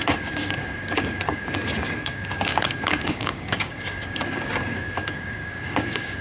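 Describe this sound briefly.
Irregular light plastic clicks and taps as parts inside a Brother MFC-J4620DW inkjet printer are handled and clipped into place.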